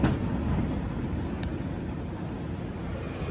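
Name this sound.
propane fire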